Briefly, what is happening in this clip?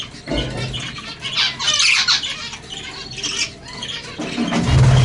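Budgerigars chattering and chirping continuously, many short high calls overlapping.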